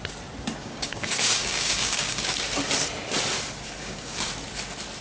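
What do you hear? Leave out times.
A plastic bag crinkling and rustling on a tiled floor as kittens scramble over it and pounce at a toy, with scattered light taps and scuffs.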